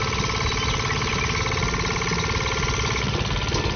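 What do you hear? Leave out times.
A small motor running steadily with a rapid, engine-like knocking rattle.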